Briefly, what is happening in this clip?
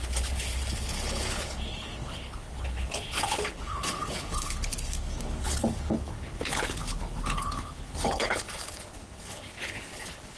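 Split wood kindling knocking and clattering as it is stacked into the firebox of a sheet-metal wood stove.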